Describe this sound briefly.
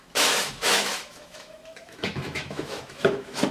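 Tissue paper crinkling and rustling as sneakers are handled in and around a cardboard shoebox, with light knocks and taps.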